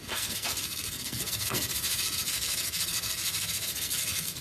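Sesame seeds being shaken out of a small glass dish into a bowl: a steady fine rustling hiss of seeds sliding over the glass, with a few light clicks.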